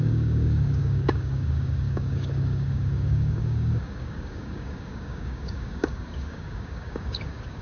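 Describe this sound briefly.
Tennis balls struck by racquets in a doubles rally.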